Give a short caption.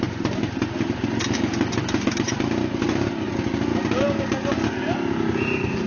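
Trials motorcycle engine revving up and down in repeated short blips, with sharp knocks and clatter as the bike is worked over rocks.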